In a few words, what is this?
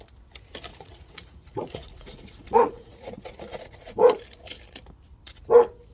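dog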